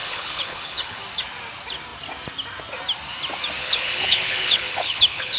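Chicken sounds: a chick peeping in short, high, falling chirps that come quicker and louder toward the end, with a hen clucking low under them.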